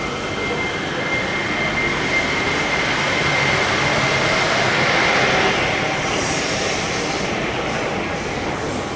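Yurikamome rubber-tyred automated guideway train pulling out past the platform screen doors, its running noise swelling to a peak about five or five and a half seconds in and then fading. A steady high whine runs through the first part and dies away as the train leaves.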